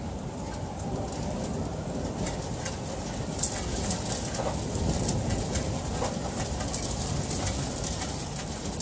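Heavy rain falling in a thunderstorm, a steady rushing noise with a low rumble, with scattered sharp ticks of drops from about three and a half seconds in.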